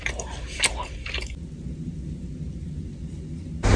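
Close-up chewing, with a metal spoon clicking against a small food tin a few times in the first second and a half; then only a faint low hum, until a louder noise starts suddenly near the end.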